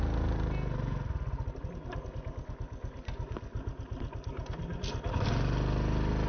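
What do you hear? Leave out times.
Motorcycle engine running at low revs as the bike rolls slowly, with a steady low putter.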